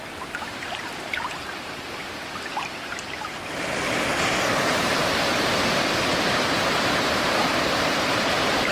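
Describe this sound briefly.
Steady rush of water from a waterfall and its stream.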